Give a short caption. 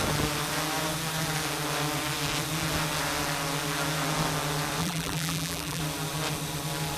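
Quadcopter drone's electric motors and propellers whirring steadily, heard from the camera mounted on the drone itself.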